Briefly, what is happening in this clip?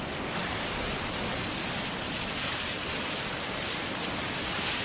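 Steady rush of a high, rain-swollen river's whitewater heard from a kayak at water level, with paddle strokes and the bow splashing through waves. Wind buffets the microphone.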